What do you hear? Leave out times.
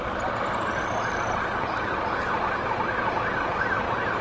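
Street traffic noise: vehicles running and passing along the road.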